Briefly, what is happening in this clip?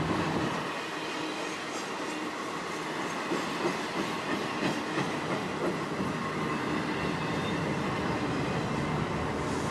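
Freight train's autorack cars rolling past close by: a steady rumble and rattle of steel wheels on the rails, with occasional sharp clacks.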